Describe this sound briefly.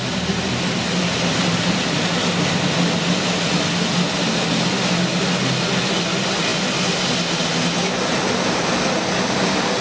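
Airbus A350-941's Rolls-Royce Trent XWB turbofans running at low taxi thrust.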